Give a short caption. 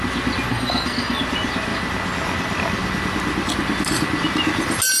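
Background of passing vehicles.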